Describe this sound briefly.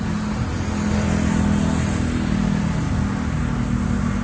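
A motorcycle engine running steadily: a continuous low rumble whose pitch wavers slightly.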